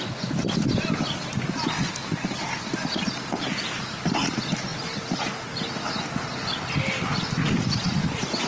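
Hoofbeats of a horse cantering on a sand arena floor, a run of soft, uneven thuds with a few sharper knocks, taking a show jump along the way.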